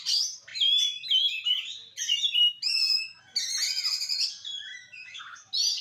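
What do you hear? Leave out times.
Oriental magpie-robin (kacer) singing without a break: varied whistled phrases and quick trills follow one another closely.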